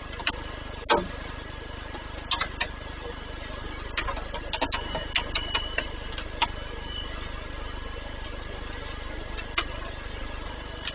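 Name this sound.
tapping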